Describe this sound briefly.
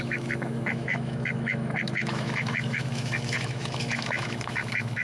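Ducks calling at the water's edge while being fed.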